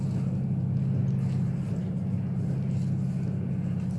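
ZREMB passenger lift car travelling in its shaft: a steady low hum from the drive and the moving car, unchanged throughout.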